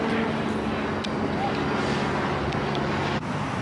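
Steady hum of vehicle traffic, with a single short click about a second in.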